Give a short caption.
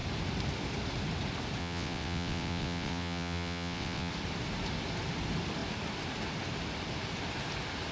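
Heavy rain falling steadily, an even hiss with a few sharp drop ticks.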